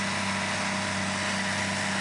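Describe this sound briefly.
Case IH Magnum tractors' diesel engines working steadily under load while pulling tillage implements through the soil.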